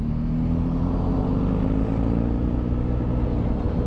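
Inline-four sport motorcycle engine running steadily at cruising speed on the move, with wind rumble on the microphone.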